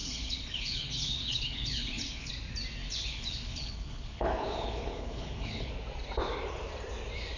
Bażantarnia, Siemianowice Śląskie - forest edge, ambience
trying to catch (the sound of) a flock of escaping starlings, at the edge of Bażantarnia forest and golf resort, forest ambience
(Sony PCM D40, DPA4060)